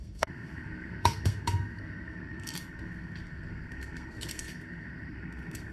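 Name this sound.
knife chopping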